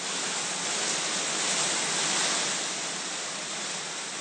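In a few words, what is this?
rain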